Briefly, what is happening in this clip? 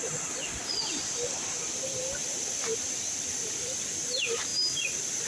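Rural outdoor ambience: a steady high hiss with many short scattered calls and chirps from birds.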